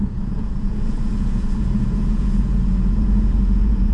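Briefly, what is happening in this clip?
Car driving slowly.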